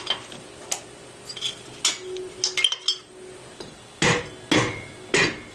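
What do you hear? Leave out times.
Metal tools clinking and knocking against a Harley-Davidson Twin Cam engine's top end as it is taken apart.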